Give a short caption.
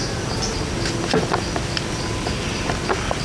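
A large kitchen knife strikes a wooden chopping board as mushrooms are sliced: a dozen or so sharp, irregular knocks.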